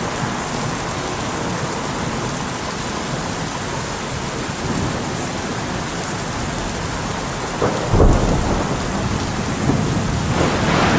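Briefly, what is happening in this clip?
Steady rain with thunder.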